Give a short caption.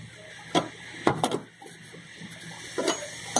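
Metal ring spanner clicking and clinking on a nut as the nut is tightened onto its bolt, in many irregular sharp clicks.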